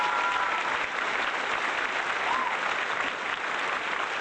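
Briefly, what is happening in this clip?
Audience applauding steadily for an award winner, with a few short cheers early on.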